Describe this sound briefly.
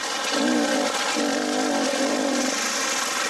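Dirt bike engine running close up under a rider climbing a rocky trail, its pitch rising and falling constantly as the throttle is worked, over a steady rushing hiss.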